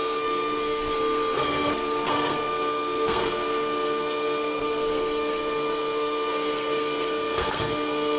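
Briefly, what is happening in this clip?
Ironworker's press brake: a steady hum with scattered metal knocks and clanks as sheet steel is handled and bent in it.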